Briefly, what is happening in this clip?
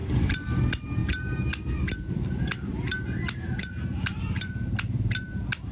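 Chrome Zippo windproof lighter, a 25th Anniversary model, its lid flicked open and snapped shut over and over.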